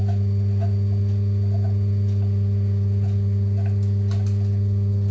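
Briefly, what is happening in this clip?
Steady low electrical hum, loud and unchanging, under a few faint light ticks of a knife tip pricking and scoring rolled puri dough on a wooden board.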